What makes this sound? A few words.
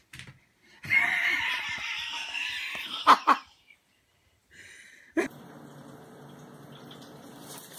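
laughter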